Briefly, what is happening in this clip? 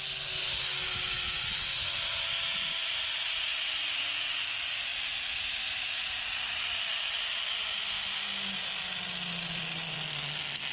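Zipline trolley's pulley wheels running along a steel cable.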